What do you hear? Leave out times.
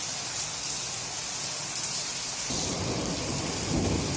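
Heavy thunderstorm rain, mixed with small hail, pouring steadily onto a street and pavement.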